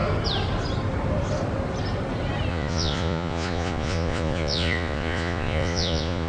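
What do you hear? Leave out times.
Birds chirping: many short, sharp calls that sweep down in pitch, scattered irregularly, over a steady low rumble of background noise.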